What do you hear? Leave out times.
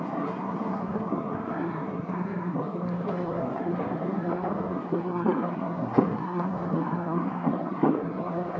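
Power-tool assembly-line machinery running: a steady hum under a dense clatter of irregular clicks and knocks, with a thin high tone coming and going a few times.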